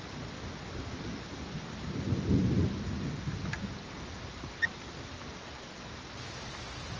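Thunder rumbling low, swelling to its loudest about two and a half seconds in and dying away, over a steady hiss of rain just beginning. A single sharp tick about four and a half seconds in.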